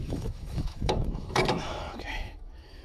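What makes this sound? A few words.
winch cable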